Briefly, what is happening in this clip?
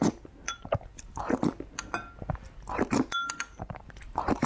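A person eating close to the microphone: chewing and crunching mouthfuls.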